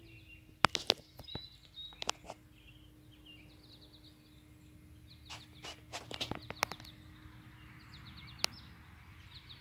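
Radio-controlled Cessna 182 model's motor and propeller droning faintly overhead at a steady pitch that dips slightly near the start. Birds chirp in short runs and a few sharp clicks sound over it.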